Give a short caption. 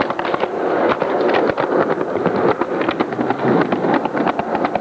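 Skateboard rolling over rough pavement, with a dense run of clacks and knocks from the board and wheels, heard through thin old camcorder audio with almost no bass.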